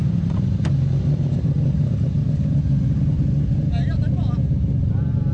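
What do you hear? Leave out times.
Nissan Cefiro A31's swapped turbocharged RB25 straight-six idling steadily.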